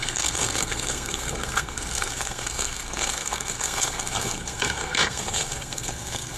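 Crinkling and rustling of a plastic shipping pouch and its paper label being cut open with scissors and handled, with two sharper, louder crackles a little past halfway.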